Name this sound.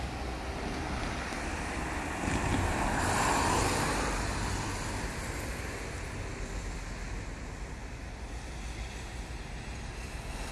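car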